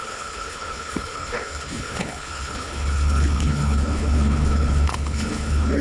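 Steady hiss with a faint constant whine, a few light clicks, and a loud low hum that comes in about halfway through and holds steady.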